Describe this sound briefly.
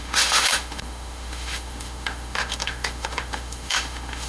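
Plastic parts of a small transforming robot car toy clicking and snapping as they are folded and pressed into place: irregular sharp clicks.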